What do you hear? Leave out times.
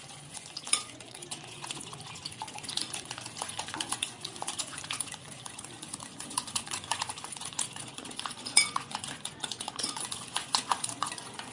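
Wire balloon whisk beating a runny egg, sugar and oil mixture in a glass bowl: rapid clicking and scraping of the wires against the glass, with a few sharper clinks.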